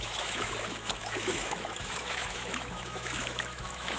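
Water sloshing and splashing around the legs of people wading through shallow floodwater, with irregular small splashes from their steps.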